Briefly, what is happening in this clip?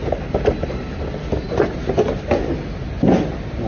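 Handling of cardboard packaging and a small boxed accessory: a few scattered light knocks and clicks.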